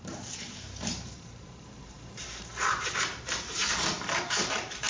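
Construction paper rustling as it is handled, then scissors snipping through it in a run of short cuts, about three a second, through the second half.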